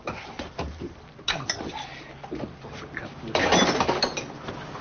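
A few hammer knocks on a screwdriver held against a metal wall safe, then a loud clatter of metal tools being rummaged in an open metal case.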